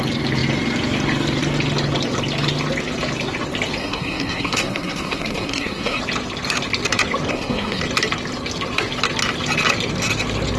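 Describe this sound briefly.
Scattered light metal clicks and taps from a rear brake caliper being unbolted with a hex key and worked off its brake disc.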